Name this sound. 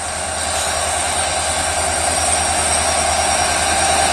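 train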